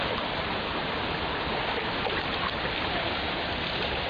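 Steady rushing of a shallow creek flowing over rocks.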